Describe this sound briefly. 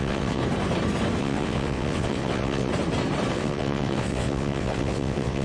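Long freight train of hopper wagons rolling past, with a steady rumble and continuous clickety-clack of wheels over the rail joints.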